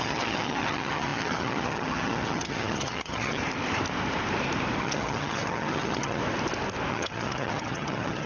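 Outdoor village street ambience: a steady hiss of background noise with many small clicks scattered through it.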